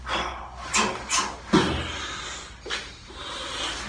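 Irregular rustling and knocking of a person moving about on a wooden floor, with clothing swishing: about five short noisy strokes, spread unevenly.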